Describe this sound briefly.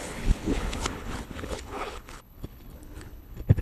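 Close-miked handling of smartwatch packaging: rustling, scraping and crinkling with a few small clicks.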